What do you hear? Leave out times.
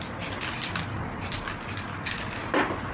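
Aerosol spray-paint cans hissing in short bursts, between sharp metallic clinks and knocks as the cans are picked up and set down on the table.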